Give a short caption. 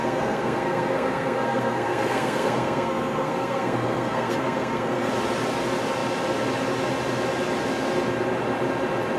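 Milltronics RH-25 CNC mill powered up and running: a steady machine hum with several steady whining tones.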